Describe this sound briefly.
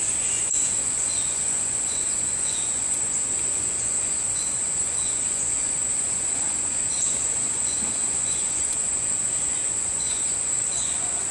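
Insects singing a steady high-pitched trill. Over it come loud, sharp, short chirps.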